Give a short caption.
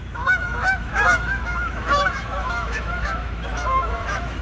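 A flock of geese honking: many short calls overlapping in quick succession, over a low steady hum.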